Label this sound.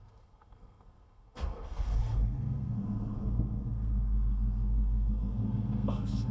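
truck engine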